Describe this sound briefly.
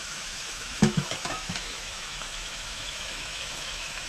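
Pieces of toad meat sizzling as they fry in a wok, stirred with a metal ladle.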